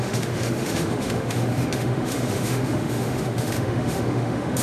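Scissors snipping through a sheet of paper, with short crisp cuts at an irregular pace, over a steady low hum.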